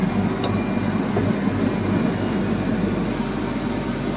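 Steady low mechanical drone with a hum in it, unchanging throughout, like a blower or ventilation running.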